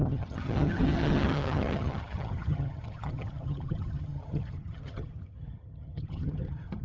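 Water splashing and sloshing close to the microphone, with a louder rush of water about half a second in, over a rumble of wind on the microphone.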